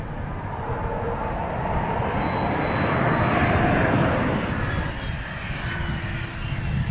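A fixed-wing aircraft's engines running close by with a faint high whine. The noise swells to a peak about halfway through, then eases.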